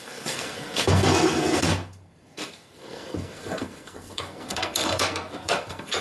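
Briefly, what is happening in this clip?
Steel bar being bent in a bench vise with a pipe for leverage.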